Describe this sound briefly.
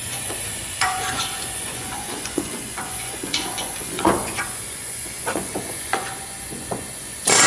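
Scattered metal clinks and knocks as tools are set against the fan clutch.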